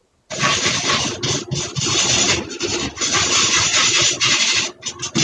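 Flat bristle brush scrubbing thinned oil paint, a dry scratchy rasp in back-and-forth strokes with short breaks, starting about half a second in.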